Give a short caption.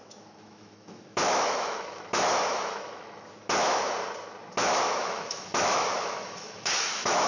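Gunshots from other shooters at an indoor range.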